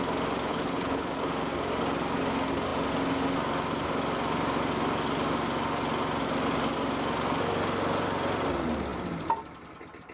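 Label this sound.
lawn mower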